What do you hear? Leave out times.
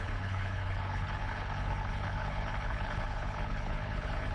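A racing go-kart's engine running hard on track, heard close up from on board the kart. The engine note holds fairly steady.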